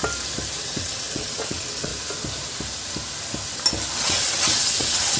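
Onion-spice masala and potatoes sizzling in oil in a kadhai, with many small crackles. A sharp click comes about three and a half seconds in, and the sizzle grows louder as a wooden spatula starts stirring.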